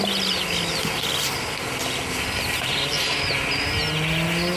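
Birds chirping over and over in quiet open-air ambience, with a faint low hum that rises slightly in pitch over the last couple of seconds.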